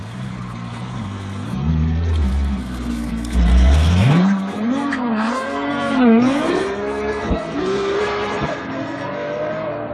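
Sports car engine running low at first, then revving hard as the car accelerates past, its pitch climbing, dropping at gear changes and climbing again. It then settles into a steady drone as the car pulls away down the road.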